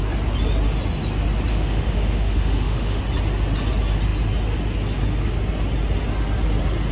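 Outdoor harbourside ambience: a steady low rumble of wind and distant traffic, with faint short high chirps now and then.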